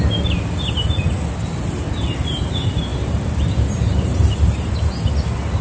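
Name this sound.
bird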